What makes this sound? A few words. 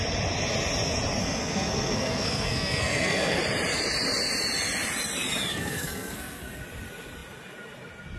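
jet engine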